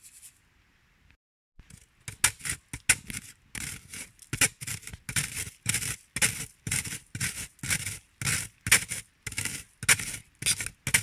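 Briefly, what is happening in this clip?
Powdered sugar being sifted through a fine metal mesh sieve: a faint scratchy rustle as the sieve is shaken.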